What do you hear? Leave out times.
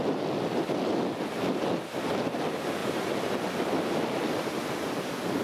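Sea surf breaking and washing over a rocky reef shoreline, a steady rushing of water, with wind on the microphone.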